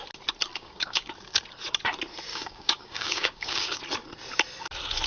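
Sharp, irregular crunches and wet crackles of firm mango being bitten into and chewed, close to the microphone. A low rumble comes in near the end.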